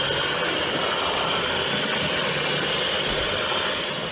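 Elif electric hand mixer running steadily, its beaters whipping eggs and sugar in a stainless steel bowl until the mix turns pale. The motor fades out about three and a half seconds in, followed by a couple of light knocks.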